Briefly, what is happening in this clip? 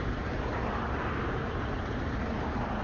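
Decorated heavy trucks with 'mani-wari' split exhaust manifolds running and driving past, making a deep, rapidly pulsing exhaust rumble.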